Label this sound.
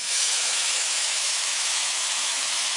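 frying food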